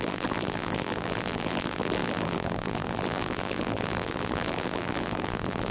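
Gale-force jugo (south-easterly wind, about 8 Beaufort) blasting across the microphone as a loud, steady rush heaviest in the bass. Storm waves break and splash against the quay wall.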